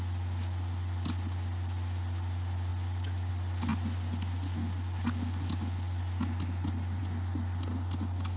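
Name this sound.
computer mouse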